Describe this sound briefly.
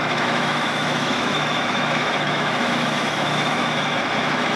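Shopsmith running steadily as a lathe, spinning a stainless steel rod for polishing: an even motor hum with a thin high whine on top.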